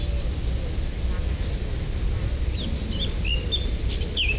Soundscapes > Nature
Summer meadow - Houghton Lodge
The recorder was placed in the long light brown grass and you can hear insects chirping, a bird occasionally singing and a couple of fat pigeons fly over. About a minute in, the insects slow down with the noise and a gentle breeze runs over the recorder. It was hot, about 25 degrees C and very peaceful. Zoom H1e - clippy mics, slight low-cut.
ambience, birds, breeze, dry, field, field-recording, gardens, heatwave, hot, houghton, insects, lodge, meadow, nature, relaxing, summer, uk